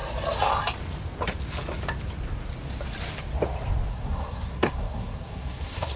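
Scattered light knocks and rustles of firewood being handled. A log is set down with a sharp knock on the ash of a metal fire pan about four and a half seconds in, over a steady low rumble.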